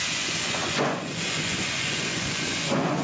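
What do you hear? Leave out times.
South African Railways Class 15CA steam locomotive No. 2056 starting a heavy train on a gradient with its sanders not working: hissing steam and slow, heavy exhaust beats that gradually quicken.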